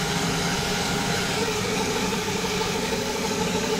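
Hercus PC200 CNC lathe running while a high-speed-steel stub drill cuts a 9.1 mm hole in S1214 free-machining steel: a steady machine hum with a mid-pitched whine over a hiss.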